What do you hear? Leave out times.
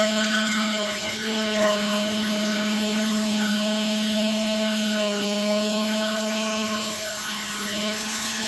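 Small corded handheld power saw running steadily as it cuts through drywall sheets.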